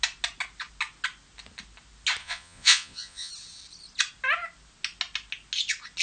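Budgerigar chatter: a quick, uneven run of short clicks and chirps with a few longer warbled notes.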